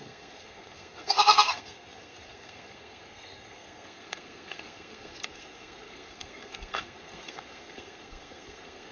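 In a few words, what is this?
animal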